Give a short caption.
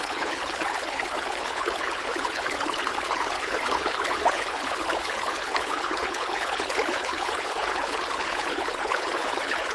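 Steady rushing water, an even hiss with no surges or breaks, laid on as a relaxing nature-sound track.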